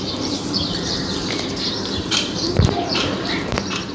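About four sharp clicks in the second half, spaced irregularly: fingernails cracking lice picked from the hair. Faint birdsong chirps in the background.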